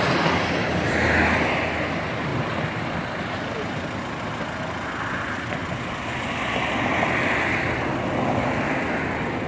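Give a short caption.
Passenger train running past on an electrified main line.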